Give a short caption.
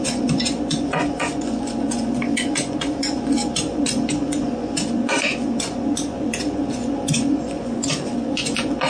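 A slotted wooden spatula stirring frozen mixed vegetables in a square copper-coloured frying pan: quick, irregular clicks and scrapes of the spatula and hard vegetable pieces against the pan.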